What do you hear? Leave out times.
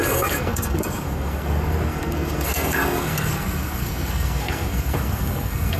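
Metal utensils clicking and scraping against small steel woks as batter for thin coconut crepes is swirled and cooked over charcoal, with faint sizzling and several short scrapes. A steady low hum runs underneath.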